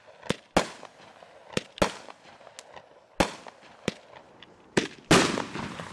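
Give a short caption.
A homemade 25-shot firework cake firing: a long string of sharp bangs, many trailed by a drawn-out rush of noise.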